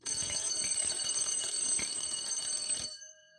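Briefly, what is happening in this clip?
Oversized red twin-bell quartz alarm clock going off.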